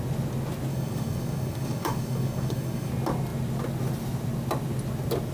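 Four sharp, separate clicks of a screwdriver and hands against a slim desktop computer's case as he works at its back to fasten it, over a steady low hum.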